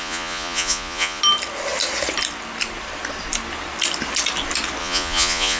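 A ceramic soup spoon clinking and scraping against a porcelain bowl, with scattered small clicks of eating at the table. A low bump near the end.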